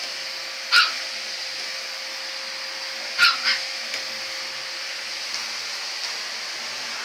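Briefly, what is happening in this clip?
Chihuahua-mix dog barking in short, sharp yaps, mostly in quick runs of two or three, over a vacuum cleaner running steadily.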